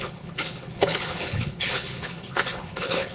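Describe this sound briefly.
A hand pressing and patting wet soil around seedlings in a plastic planter: irregular soft scrapes, crumbling and small taps.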